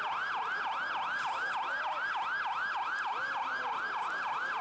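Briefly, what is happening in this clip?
Siren in a fast yelp.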